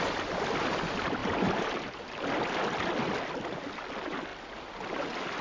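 Sea water splashing and rushing as a pod of dolphins churns the surface while feeding, swelling and easing off twice.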